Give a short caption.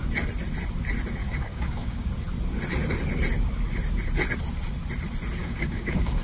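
Sailor Pro Gear fountain pen with a medium-fine nib writing on paper: the nib scratches lightly in many short, irregular strokes as each letter is formed.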